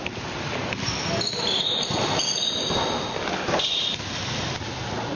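Basketball dribbled on a wooden gym floor, with sneakers squeaking in short high-pitched chirps a couple of seconds in.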